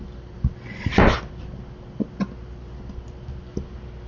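Chef's knife cutting raw butternut squash on a plastic cutting board: a few light knocks of the blade on the board, with one louder chop about a second in.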